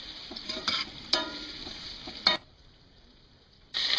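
Diced potatoes frying in a cast iron skillet, a steady sizzle, with a spatula scraping against the pan three times as they are stirred. The sizzle drops away suddenly for over a second past halfway, then comes back louder.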